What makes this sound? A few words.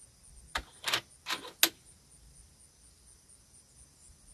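air rifle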